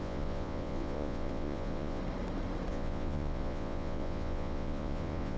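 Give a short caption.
Steady background hiss with a faint low hum, room tone picked up by an open desk microphone.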